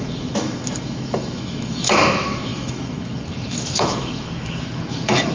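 Kitchen knife chopping on a plastic cutting board: slow, separate chops, three loud knocks about two seconds apart after a couple of lighter taps.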